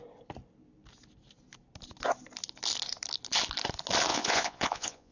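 Clear plastic wrapper handled close to the microphone: a few light clicks, then from about two seconds in a run of loud crinkling and tearing crackles that peaks near the end.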